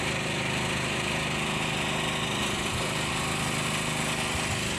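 Steady hiss of wind and sea with the even drone of a small engine running at constant speed underneath.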